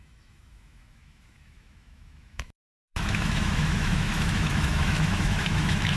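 Pork rib bones sizzling and crackling in a hot pan, frying in their sauce before stewing. It starts abruptly a little over two and a half seconds in, after a faint quiet stretch ended by a single click.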